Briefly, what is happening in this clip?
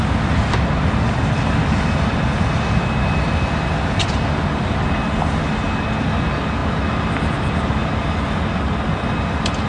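Steady rumble of a train running out of sight, with a constant low hum, slowly fading over the stretch; a few faint clicks come through it.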